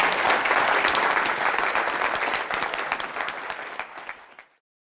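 Audience applauding, many hands clapping at once; the applause thins out and cuts off about four and a half seconds in.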